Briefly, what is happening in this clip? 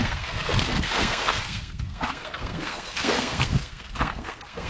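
Muddy pond water being bailed out with a plastic bucket.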